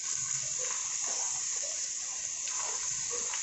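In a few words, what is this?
frying oil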